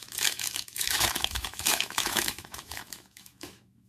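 Foil wrapper of a Panini Illusions football card pack being torn open and crinkled by hand. The crinkling stops a little before the end, leaving only faint ticks.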